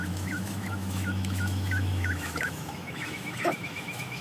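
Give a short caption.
Young domestic ducks making soft, short quacking calls over and over.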